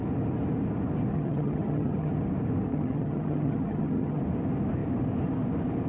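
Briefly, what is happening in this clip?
Steady cabin noise of an Airbus A320 on approach, a low, even drone of its CFM56 engines and the airflow, heard from a window seat beside the wing.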